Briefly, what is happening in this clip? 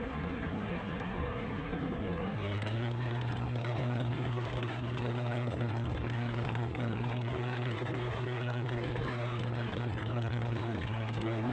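Dynam Super Cub RC plane's electric motor and propeller heard from a camera on the airframe in flight.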